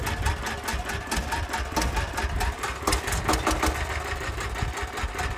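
Single-cylinder diesel engine of a Sanedo mini tractor running just after being hand-cranked to start, with a rapid, even knocking beat over a low rumble.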